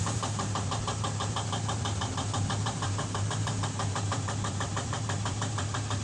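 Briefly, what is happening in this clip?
Compact loader's diesel engine running hard with a rapid, even clatter as it pushes a bucketful of dirt.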